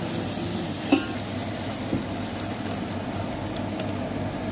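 Oil with garlic and ginger-garlic paste sizzling steadily in a large aluminium cooking pot. A single sharp clink sounds about a second in.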